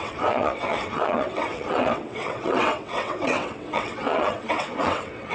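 Steel spoon stirring melted butter in a stainless steel pot, scraping the sides and bottom in repeated strokes about once every three-quarters of a second, with a sharper metal clink about halfway through. The butter is being cooked down into ghee on high flame.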